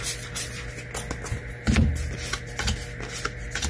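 Magic: The Gathering trading cards handled and flipped through by hand: a run of light clicks and slides of card stock, with one louder knock about two seconds in.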